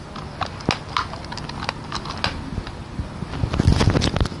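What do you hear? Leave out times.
Plastic toy garbage truck being handled.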